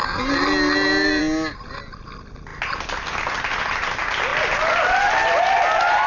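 Water splashing hard against the camera lens, then a short vocal sound. From about halfway through, a rising wash of noise with many overlapping voices, like people cheering.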